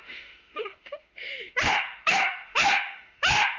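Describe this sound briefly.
Pembroke Welsh corgi play-barking close to the microphone.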